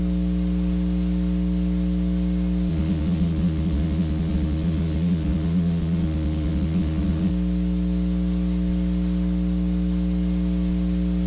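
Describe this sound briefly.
Steady electrical mains hum, one unchanging low buzzing tone over faint hiss, with no other sound.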